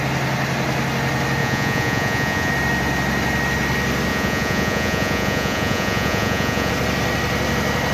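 Scania V8 diesel engine running steadily, held at raised revs while its oil pressure is checked, with a thin steady whine above the engine note.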